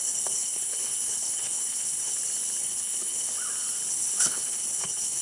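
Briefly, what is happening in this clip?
Steady chorus of insects droning in several high, unbroken tones.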